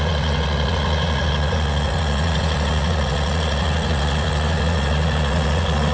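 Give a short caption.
Heavy diesel engine of a snow-clearing earthmover running steadily.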